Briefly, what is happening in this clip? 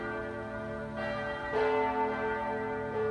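The Church of Saint Sava's bells pealing continuously: several bells of different pitch struck in quick, overlapping succession, their tones ringing on beneath the strokes.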